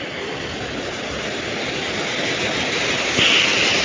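Water rushing through a concrete river dam. It is a steady rushing noise that grows louder, turning brighter and hissier about three and a half seconds in.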